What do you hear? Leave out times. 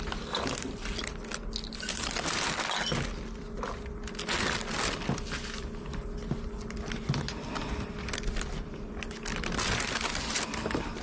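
Fishing tackle being packed away by hand: irregular rustling and crinkling of plastic bags and packaging.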